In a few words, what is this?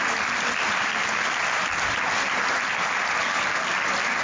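applause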